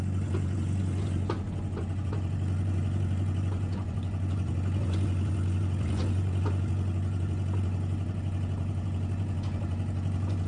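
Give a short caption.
Mini excavator's diesel engine running steadily while it digs through a debris pile, with a few sharp clanks and knocks from the bucket and debris.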